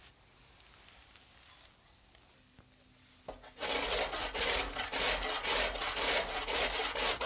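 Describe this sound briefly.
Carrot being grated on a stainless steel box grater.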